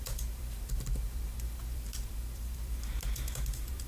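Computer keyboard keys clicking: a few scattered presses, then a quick run of about half a dozen near the end, over a faint steady low hum.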